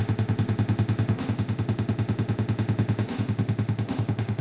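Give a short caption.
Dual 833A vacuum-tube Tesla coil firing long sword-like sparks into the air: a steady, harsh, rapid buzz of spark discharges with occasional louder cracks.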